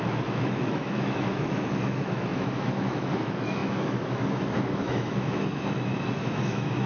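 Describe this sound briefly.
New York City subway train running along the station platform: a steady loud rumble and rattle of the cars.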